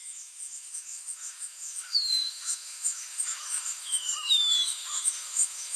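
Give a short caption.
Nature ambience of songbirds giving short, repeated down-slurred chirps over a steady, fast-pulsing high insect trill.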